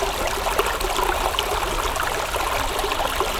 troisvierges, small stream
The sound of a small vivid stream running here under the shadow of some bigger trees. In the distance a passing train.
Troisvierges, Kleiner Fluss
Das Geräusch von einem kleinen lebhaften Bach, der hier im Schatten von etwas größeren Bäumen fließt. In der Ferne ein vorbeifahrender Zug.
Troisvierges, petit ruisseau
Le son d’un petit ruisseau vif coulant ici à l’ombre de gros arbres. Dans le lointain, on entend un train qui passe.
Project - Klangraum Our - topographic field recordings, sound objects and social ambiences
Troisvierges, Luxembourg, 11 July